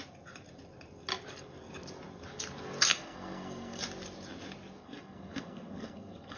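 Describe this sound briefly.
A person biting and chewing crunchy boiled cabbage close to the microphone. A few sharp crunches stand out.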